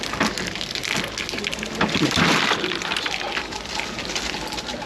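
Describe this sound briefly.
Scattered clicks and knocks over a steady background.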